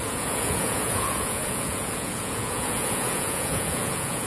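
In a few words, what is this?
rowing machine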